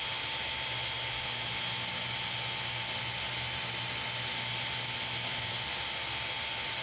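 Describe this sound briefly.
Creality Ender 3 Pro's cooling fans running steadily while the printer is powered and preheated: an even whirring hiss with a thin, steady high whine.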